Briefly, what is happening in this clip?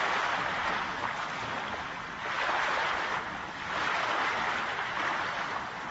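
Small waves breaking gently on a sandy beach, recorded close up.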